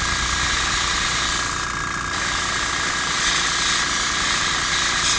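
Small hobby air compressor running steadily for an airbrush, with a constant hum and a hiss of air.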